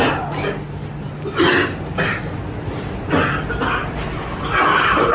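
A person coughing: a series of short coughs, the loudest two close together near the end.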